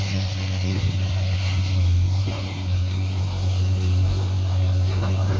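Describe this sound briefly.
Hydraulic excavator's diesel engine running steadily with a deep, even hum, broken by a few short knocks.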